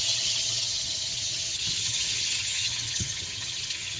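Pan-fried potato slices and a slab of butter sizzling steadily in a non-stick frying pan, the hiss easing a little as the butter melts. A faint knock of a wooden spatula in the pan comes near the end.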